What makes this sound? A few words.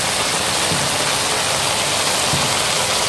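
sizzling food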